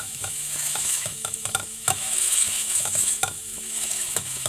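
Metal masher pressing and scraping softened onion, capsicum and tomato in a frying pan, with repeated irregular clicks of the masher against the pan over a steady sizzle of frying.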